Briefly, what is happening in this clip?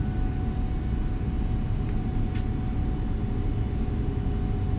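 Steady jet-engine and airflow rumble heard inside the cabin of a Boeing 777-300ER.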